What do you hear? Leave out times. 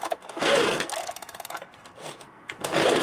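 Echo PB-265L backpack blower's two-stroke engine being cranked on its recoil pull-starter.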